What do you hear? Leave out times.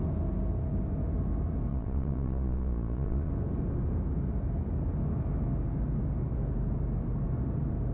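Ship's engine-room machinery running: a loud, steady, low drone that does not change.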